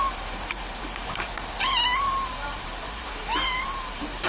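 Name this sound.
cat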